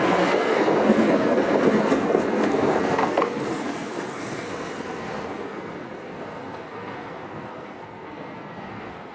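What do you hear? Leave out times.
New Jersey Transit commuter coaches passing at close range, their wheels running on the rails.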